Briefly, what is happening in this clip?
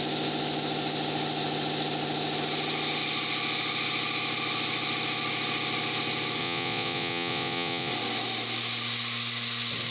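MO-002 cast-iron CNC milling machine's spindle and cutter milling 40X alloy steel.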